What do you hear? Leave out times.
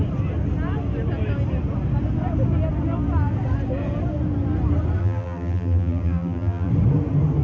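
Crowd chatter and babble over the steady low running of motorcycle engines.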